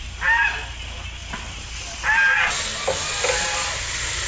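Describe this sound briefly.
Marinated, oiled eels sizzling on a charcoal grill, with sharp clicks of metal tongs against the grate.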